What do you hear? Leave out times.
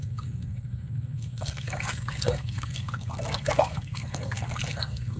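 Shallow muddy rice-field water sloshing and splashing in several short bursts as bare hands grope through it for freshwater clams, over a steady low rumble.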